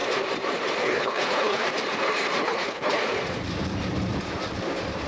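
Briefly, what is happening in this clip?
Historic passenger train running on the line, heard from the open end platform of a coach: a steady, even rumble of wheels on the track, with the occasional faint knock.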